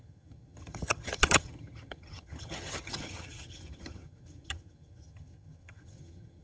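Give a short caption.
Paper, tissue and packaging rustling and crinkling as food items are lifted out of a canvas tote bag, in irregular bursts with a few light knocks of jars and canisters being handled.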